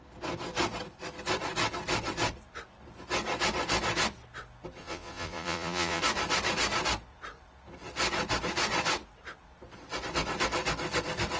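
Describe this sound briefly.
Fine-toothed hand saw cutting into a rosewood saw handle held in a vise. A couple of single strokes start the cut.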